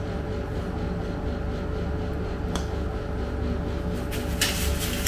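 A couple of light clicks, then about a second of papery rustling near the end as a tube of grease is slid out of its cardboard box, over a steady low hum.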